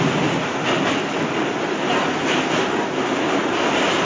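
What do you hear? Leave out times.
Subway train car running, a steady rumbling noise heard from inside the car.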